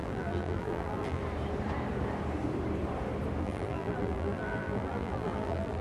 walking into the MRT Station
Sony Hi-MD MZ-RH1 +Sony ECM-MS907
New Taipei City, Taiwan, January 2012